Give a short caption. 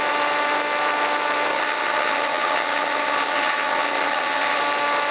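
An RC plane's motor and propeller run with a steady whine, heard close up from the camera on board in flight.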